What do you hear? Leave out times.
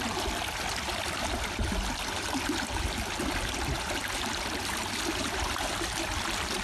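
Irrigation water flowing steadily along an earthen field channel, an even rushing trickle.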